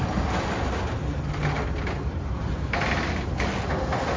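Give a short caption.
Freight train's loaded container wagons rolling past over the level crossing.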